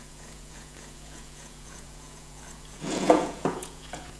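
Steady low hum, then about three seconds in a short clatter followed by a couple of sharp knocks as the hard acrylic and metal parts of the engraver frame are handled.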